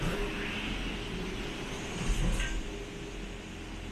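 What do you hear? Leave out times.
Gondola cabin of a cable car rumbling and humming as it runs out of the station onto the haul rope.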